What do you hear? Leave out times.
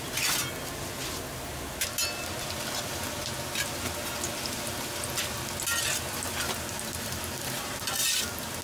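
Potato pancakes frying on a steel flat-top griddle, with a metal spatula scraping and knocking sharply on the plate a few times.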